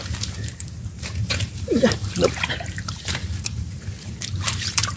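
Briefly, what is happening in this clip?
Bare hands squelching and splashing through shallow mud and water while groping for fish.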